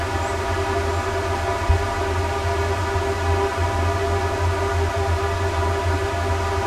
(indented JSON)
{
  "date": "2021-06-12 08:00:00",
  "description": "large upturned clay urn 大항아리...roadside",
  "latitude": "37.93",
  "longitude": "127.64",
  "altitude": "229",
  "timezone": "Asia/Seoul"
}